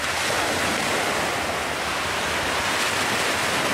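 Recorded ocean surf played back as a background track: a steady wash of waves, with one swelling louder about three seconds in.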